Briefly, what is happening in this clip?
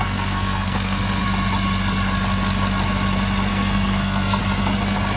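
Heavy diesel engine of an earthmoving machine running steadily, a loud low drone that holds an even pitch.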